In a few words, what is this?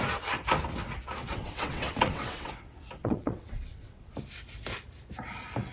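hand on canvas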